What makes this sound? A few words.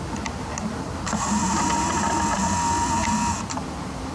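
camera lens motor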